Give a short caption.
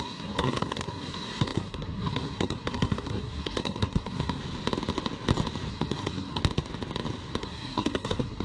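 Mascletà: a dense, unbroken barrage of firecrackers going off in rapid succession, sharp bangs overlapping so closely that they run together into one continuous rattling din.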